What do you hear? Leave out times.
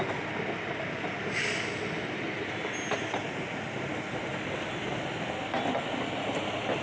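Hi-rail pickup truck rolling along the rails on its rail guide wheels.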